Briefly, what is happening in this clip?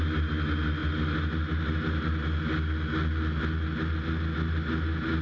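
Quadcopter's electric motors and propellers running in flight, heard from its onboard camera: a loud, steady hum of several tones at once.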